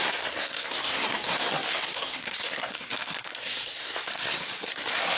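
Foil (Mylar) helium balloon crinkling as it is squeezed and handled at the mouth, a dense run of small crackles.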